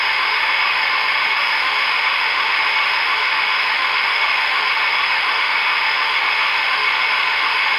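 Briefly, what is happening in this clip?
ACME E444 model electric locomotive's DCC sound decoder playing its running sound as the model creeps along the track: a steady hissing hum with a faint regular pulsing.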